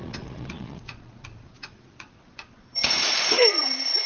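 A clock ticking steadily, about three ticks a second. About three seconds in, it is cut off by a sudden loud spray hiss from an aerosol can of Silly String, and a short low voice sound comes just before the end.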